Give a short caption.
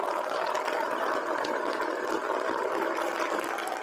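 Motorcycle riding noise, a steady rush of wind and engine.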